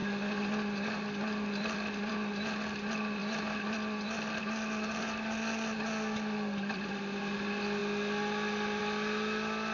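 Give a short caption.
A Legends race car's Yamaha motorcycle four-cylinder engine running hard, heard from inside the cockpit.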